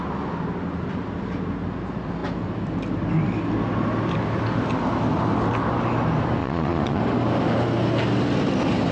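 Road traffic: a motor vehicle's engine running steadily, growing gradually louder toward the end as it comes closer.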